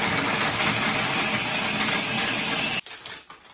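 Electric mini food chopper running, chopping carrots, for about three seconds before it stops suddenly.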